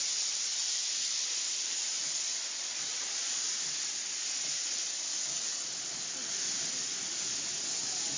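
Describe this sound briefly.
SE&CR C-class steam locomotive No. 592 blowing off steam, a steady hiss that holds without a break.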